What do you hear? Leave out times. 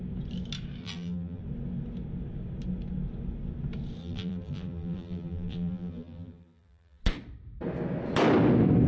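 Steady low hum with scattered metallic clicks while a ballistic test barrel is handled on its mount.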